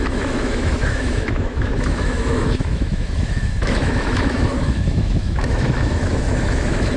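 Mountain bike descending a dirt bike-park trail: a steady rumble of tyres on dirt and wind on the microphone.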